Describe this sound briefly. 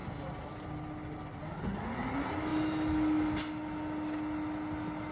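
Garbage truck's diesel engine idling, with sharp clanks and knocks.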